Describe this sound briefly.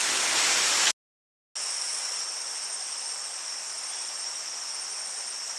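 Rainforest insects droning steadily in two high-pitched tones.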